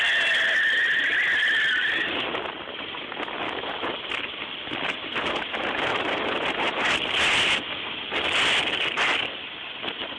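Go-kart tyres squealing in a steady, wavering high screech during a burnout, which cuts off about two seconds in. After that the running kart gives a rough rushing noise, with louder bursts about seven and nine seconds in.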